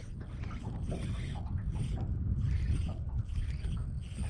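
Small boat moving on the water: a steady low rumble with wind, and a hiss that swells and fades about once a second.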